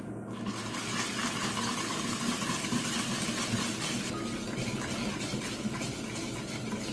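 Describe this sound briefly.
Wire balloon whisk beating egg yolks, custard powder and sugar in a bowl.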